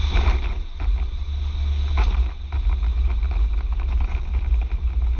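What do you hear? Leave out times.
Ikarus C42 microlight's engine and propeller running, heard from inside the cockpit with a heavy low rumble from wind on the microphone.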